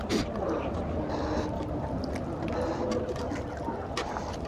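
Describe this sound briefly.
Hands tearing apart a cooked, curry-soaked mutton head, with wet squelching of meat and gravy.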